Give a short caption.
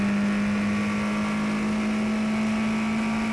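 Onboard sound of the Praga R1T prototype race car's turbocharged engine at racing speed.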